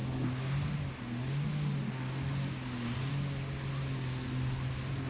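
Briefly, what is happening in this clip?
Yamaha VX Deluxe WaveRunner's engine running steadily while underway on choppy ocean water.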